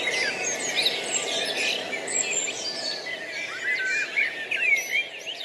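A chorus of many birds chirping and calling at once, short overlapping rising and falling notes, over a steady background hiss, growing fainter near the end.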